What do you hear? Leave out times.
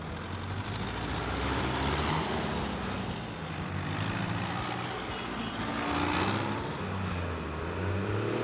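Farm tractors' diesel engines running as they drive past one after another, each swelling and fading as it goes by.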